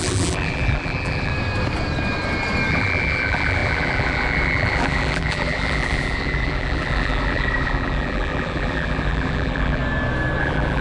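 Helicopter turbine engines and rotor running steadily nearby, a deep rumble under a whine that falls slowly and evenly in pitch from about half a second in.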